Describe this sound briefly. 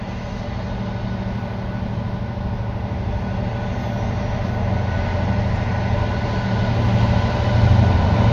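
GBRf Class 69 diesel-electric locomotive 69004.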